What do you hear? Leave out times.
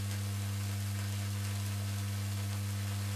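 Vacuum tube Tesla coil, powered from a microwave oven's high-voltage inverter supply, running with a purple streamer discharge from its top terminal.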